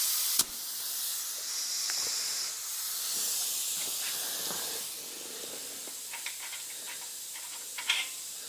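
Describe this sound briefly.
Compressed air hissing from a shop air hose used to work the forklift's hydraulic lift cylinder. The hiss swells and eases as the air is let in and shut off, cutting off sharply a few times, with several short clicks from the fittings.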